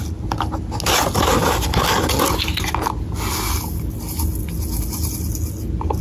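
Plastic sequins crackling and rattling as they are poured out of a plastic jar into a palm: a dense run of small clicks lasting about two seconds, loudest around the middle. Fainter handling noise follows.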